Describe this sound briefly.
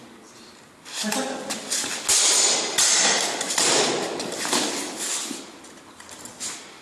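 Full-contact medieval sword fight.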